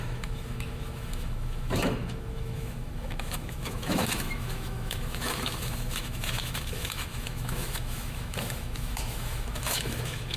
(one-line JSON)
{"title": "Montreal: Royal Bank on Guy - Royal Bank on Guy", "date": "2009-02-15 16:28:00", "description": "equipment used: Olympus LS-10 & OKM Binaurals\nGetting money out of the ATM", "latitude": "45.50", "longitude": "-73.58", "altitude": "57", "timezone": "America/Montreal"}